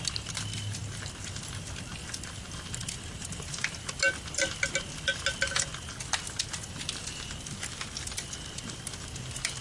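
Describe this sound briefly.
Aluminium canteen and its metal cup being handled: scattered small clicks and taps.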